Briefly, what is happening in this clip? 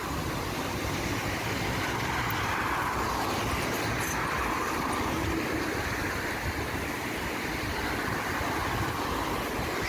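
Road traffic on a city boulevard: a steady hum of engines and tyres, with several cars passing close by in slow swells of sound.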